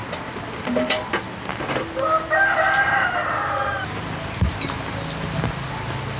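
A rooster crowing once, one long call of about two seconds starting about two seconds in. Several sharp knocks come before and after it.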